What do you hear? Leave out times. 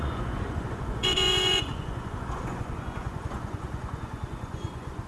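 Motorcycle engine running at low road speed in city traffic, starting after a brief silence.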